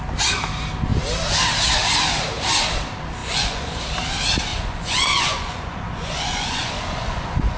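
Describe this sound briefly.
FPV freestyle quadcopter's brushless motors and propellers whining, the pitch sweeping up and down over and over as the throttle is worked.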